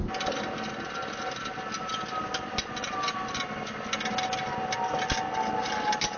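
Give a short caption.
Quick, irregular small metal clicks and ticks as the 16 mm nuts are worked off the bolts through a bandsaw's table trunnion and the bolts are drawn out, with a faint thin tone slowly falling in pitch behind them.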